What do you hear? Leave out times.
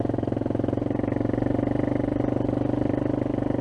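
Small off-road vehicle engine running at a steady speed on a gravel trail.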